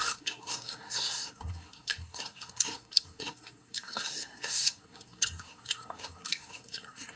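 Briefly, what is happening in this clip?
Wet eating sounds: fingers mixing and squeezing dal and rice on a steel plate, with chewing and lip smacks. Short sticky clicks run throughout, with a few louder wet smacks.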